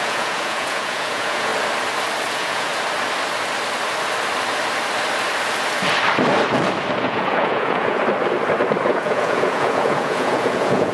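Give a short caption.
Thunderstorm.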